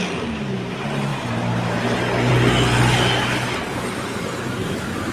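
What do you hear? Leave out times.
Road traffic passing close by: cars, a box truck and a jeepney driving past, their engines growing louder as each one nears and fading as it goes, several times over.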